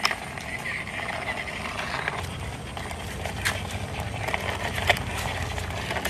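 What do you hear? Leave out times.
Plastic wheels of a small toy tractor rolling and scraping over a rough concrete wall as it is pushed by hand, a continuous gritty rumble with a few sharp clicks.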